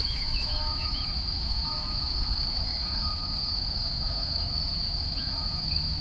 path of seasons, april meadow, piramida - wet grass